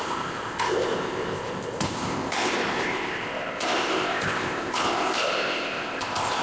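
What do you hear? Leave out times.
Badminton shuttlecock struck back and forth by rackets in a doubles rally.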